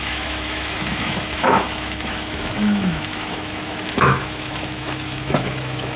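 Tapioca with coalho cheese frying in a nonstick pan with a faint steady sizzle while a wooden spatula works it over. Two sharp knocks stand out, about a second and a half and about three and a half seconds in, with a lighter tap near the end.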